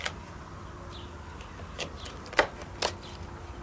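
A chef's knife cracking through the shell of a parboiled lobster as it is cut lengthwise in half: a handful of short, sharp clicks and cracks, spaced irregularly, over a low steady hum.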